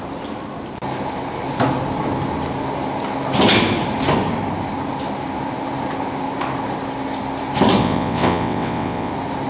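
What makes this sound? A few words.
laminating machine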